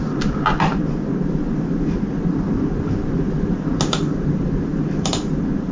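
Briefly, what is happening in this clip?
Computer mouse buttons clicking.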